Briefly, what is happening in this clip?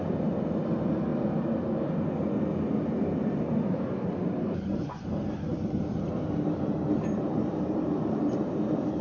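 Hammer blows on a square steel drift driven into a red-hot heavy-wall steel tube.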